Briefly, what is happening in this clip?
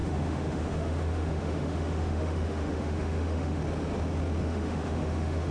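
Steady, loud cabin noise of a Yakovlev Yak-42D airliner in flight, a constant rush of engine and airflow noise with a low drone from its three rear-mounted turbofans.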